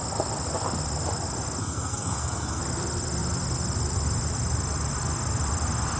Scenic, Strong City, KS, USA - insect chorus 2 tallgrass prairie preserve
22 September 2018